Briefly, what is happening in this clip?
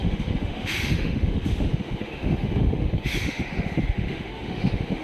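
Diesel engine of a Mitsubishi Fuso cargo truck running as the truck moves slowly at close range.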